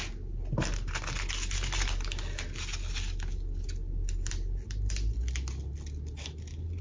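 Sticker labels being peeled off a sticker sheet and small plastic bags of diamond painting drills crinkling in the hands, with light clicks and rustles. There is a sharp crinkle at the start, then small handling sounds throughout.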